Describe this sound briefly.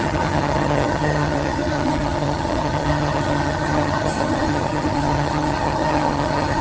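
Freight train's open box wagons rolling past at speed, with a loud steady rumble and clatter of wheels on rail.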